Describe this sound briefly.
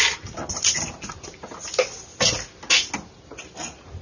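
Small scattered clicks and scrapes of a screwdriver turning terminal screws and of a light switch being handled in its plastic electrical box.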